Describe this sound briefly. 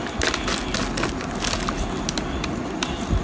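Plastic cookie pouch being crinkled and torn open by hand at its top tear strip, an irregular run of crackles and rustles.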